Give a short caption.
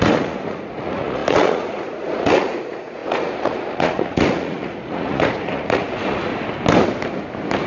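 Many fireworks going off at once: aerial shells and firecrackers banging in quick, irregular succession.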